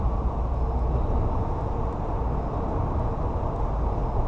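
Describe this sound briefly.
A steady low rumbling noise with no clear pitch or rhythm.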